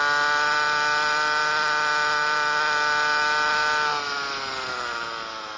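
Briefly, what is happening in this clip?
Vintage rear-engine racing kart's two-stroke engine with a header exhaust rather than a tuned pipe, heard from on board at full throttle. The pitch climbs steadily along each straight.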